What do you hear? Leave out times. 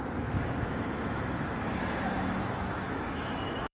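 Steady low noise.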